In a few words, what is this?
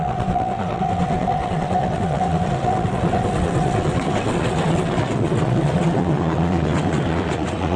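train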